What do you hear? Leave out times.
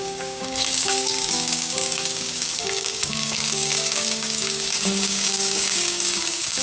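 Pork belly slices sizzling in their rendered fat in a nonstick frying pan, the sizzle swelling and fading, with sharp clicks of metal tongs as pieces are turned and lifted out.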